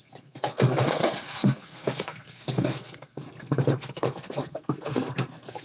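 Rustling, crinkling and light knocking in irregular bursts as items are rummaged through in a cardboard shipping box.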